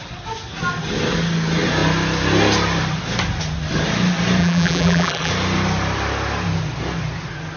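A motor vehicle's engine passing by, growing louder from about a second in and fading out near the end, over the steady whoosh of a running ceiling fan.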